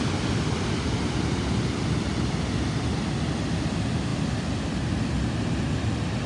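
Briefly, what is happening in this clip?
River water pouring over a weir: a steady, even rush.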